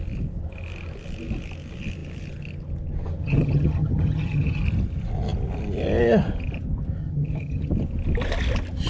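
Fishing reel being cranked to bring in a fish, its whine coming in short stretches, over a steady low hum and wind rumble. Brief voices near the end.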